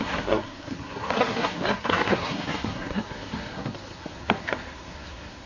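Cardboard shoe box being handled and turned in the hands: faint rustling and scraping, with two light taps a little before the end.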